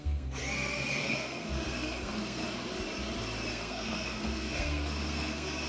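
Steady mechanical drone, like a small motor running, with a low hum that keeps cutting in and out.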